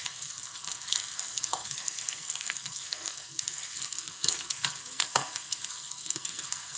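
Stir-fry of sausage, egg and greens sizzling in hot oil in a wok, a steady hiss with scattered crackles and pops.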